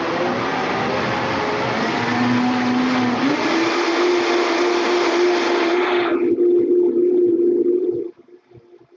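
Countertop blender running, puréeing a thick carrot soup mixture, its motor tone stepping up in pitch about three seconds in. The sound thins about two-thirds of the way through and then stops suddenly near the end.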